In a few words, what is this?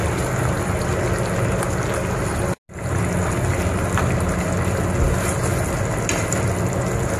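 frying pan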